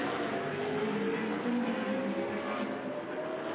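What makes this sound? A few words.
race car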